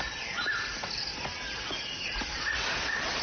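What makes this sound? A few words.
birds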